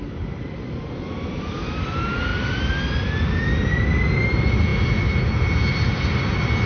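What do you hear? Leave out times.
Twin turbofan engines of a J-AIR Embraer jet spooling up for takeoff.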